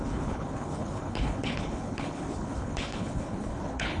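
Chalk tapping and scraping on a chalkboard as words are written: about half a dozen faint, sharp, irregularly spaced clicks over quiet room tone.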